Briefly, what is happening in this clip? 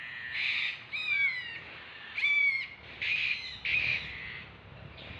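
Macaws squawking in flight.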